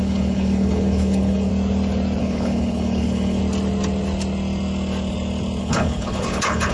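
A nearby engine idling with a steady, even hum, and two short knocks near the end.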